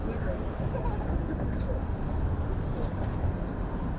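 City street noise: a steady traffic rumble with indistinct voices mixed in.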